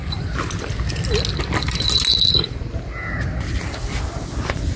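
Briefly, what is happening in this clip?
Outdoor field ambience.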